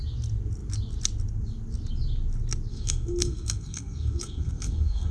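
Bicycle freehub being turned by hand, its pawls giving sharp irregular clicks about two to three times a second; this freehub is faulty and spins both ways. Birds chirp faintly in the background.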